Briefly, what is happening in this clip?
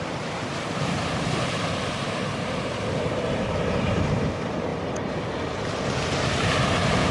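Boeing 777-300 airliner's twin jet engines on landing approach, gear down, getting louder as it passes close by. A whining tone slowly drops in pitch as it goes past.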